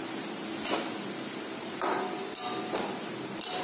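Flat metal spatula knocking and scraping against a stainless-steel kadai while fish pieces are stirred in curry: four sharp metallic clinks, some with a brief ring.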